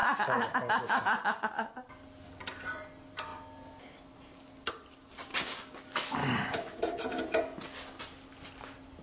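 A man laughing for about two seconds. Then come scattered metal clinks and taps as a tube-flaring tool is fitted onto a brass gas line clamped in a bench vise.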